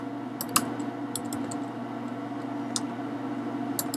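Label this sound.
computer keyboard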